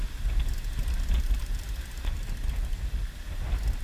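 Low, uneven rumble on a sportfishing boat at sea: the boat's running noise and wind on the microphone.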